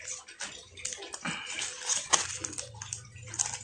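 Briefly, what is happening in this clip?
Crinkling and rustling of a foil-and-plastic seed sachet being handled and turned over, with scattered small crackles and clicks.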